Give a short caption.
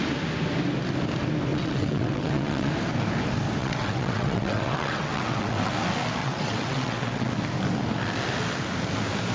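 Engines of a row of racing quads, 250s and 450s, running together on the starting line: a loud, steady mass of engine noise.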